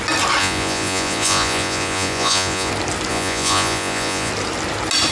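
Salmon in a soy, honey and oyster-sauce glaze simmering in a pan with a steady low sizzle, and about five light clicks of a metal spoon against the pan as olives are spooned in, the loudest near the end.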